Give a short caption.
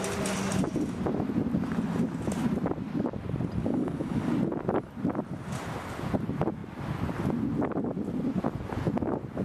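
Wind buffeting an outdoor microphone in uneven gusts.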